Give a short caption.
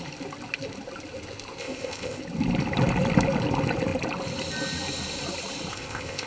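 Scuba diver breathing through a regulator underwater.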